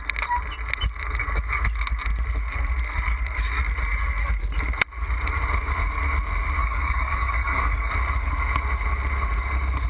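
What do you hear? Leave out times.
Puch Maxi moped's small two-stroke engine running under way, with wind rumbling on the microphone.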